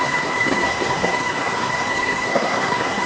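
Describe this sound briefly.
Helicopter noise.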